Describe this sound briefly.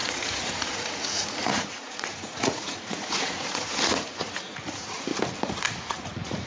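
Cardboard boxes and black plastic bubble wrap being handled: irregular rustling and crinkling with sharp crackles and knocks as boxed fishing reels are lifted out of a cardboard shipping carton.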